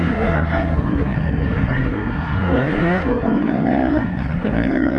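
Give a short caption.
Motocross bike engine heard close up from the rider's helmet, revving up and dropping back again and again as it is ridden hard round a dirt track, with gear changes and a few sharp knocks from the rough ground.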